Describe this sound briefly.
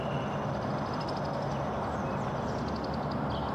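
Steady outdoor rushing noise with a low hum, over which birds chirp in short bursts, and two long even trills sound.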